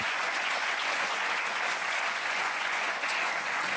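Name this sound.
audience applause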